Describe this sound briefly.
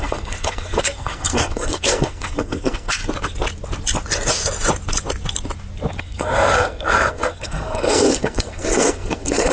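Close-miked eating of spicy red noodle stew: wet chewing and mouth clicks throughout.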